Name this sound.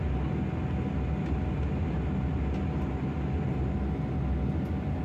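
airplane engine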